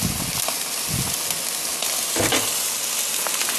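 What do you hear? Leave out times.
Spiral sausages and marinated poultry breasts sizzling on the grate of a charcoal grill, a steady hiss with frequent pops and crackles of spitting fat.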